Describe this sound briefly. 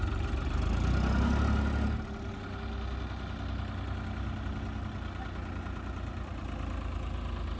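Farm tractor diesel engines running steadily.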